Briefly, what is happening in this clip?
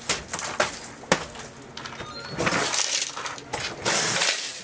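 Footsteps crunching over shattered glass covering a train's floor, a run of irregular sharp crackles and clinks.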